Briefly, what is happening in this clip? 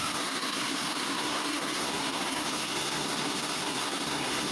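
Carriage band sawmill running steadily, its band blade sawing lengthwise through a log.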